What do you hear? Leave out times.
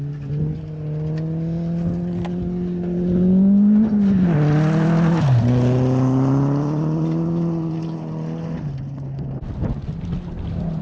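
Rally car engines at full throttle on a gravel stage: a small hatchback rally car revs up and drops pitch through a couple of gear changes as it passes and pulls away.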